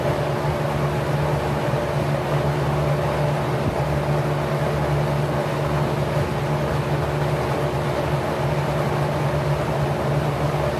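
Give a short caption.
Packard 99319 single-speed 1/5 hp electric motor spinning a 20-inch four-blade, 27° pitch LAU propeller at about 1050 rpm: a steady hum over an even rush of air.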